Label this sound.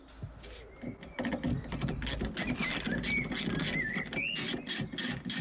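ratchet driver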